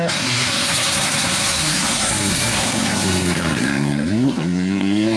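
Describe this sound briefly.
Rally cars, among them a Subaru Impreza and a Mitsubishi Lancer Evolution with turbocharged four-cylinder engines, taken one after another through a gravel corner at race pace: each engine revs hard, its pitch climbing and dropping through quick gear changes and off-throttle lifts.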